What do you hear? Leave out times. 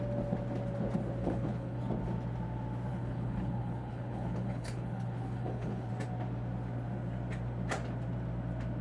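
Running noise of a 500 series Shinkansen heard from inside the passenger car: a steady low hum and rumble, with the traction motors' whine falling slowly in pitch as the train brakes into a station.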